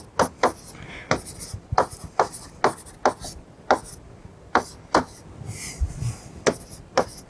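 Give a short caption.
A pen writing by hand on a wall-mounted writing board.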